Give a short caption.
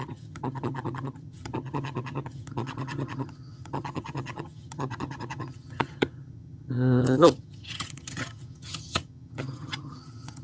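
A coin scraping the scratch-off coating from a National Lottery scratchcard in repeated short strokes.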